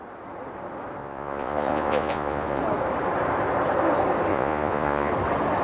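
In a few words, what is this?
ambience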